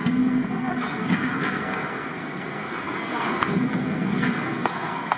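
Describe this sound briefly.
Long-handled metal ladle stirring and knocking in a large aluminium cooking pot of curry, with scattered sharp knocks over a steady noisy background.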